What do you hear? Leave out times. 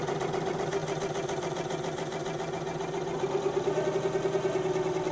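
Mini lathe running with a steady motor whine as it turns a metal ring in a three-jaw chuck, the cutter taking a parallel cut along the ring's outside edge.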